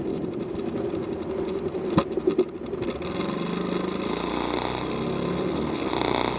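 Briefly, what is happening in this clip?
Bajaj Pulsar's single-cylinder motorcycle engine running on the move, heard through wind noise on the camera's microphone.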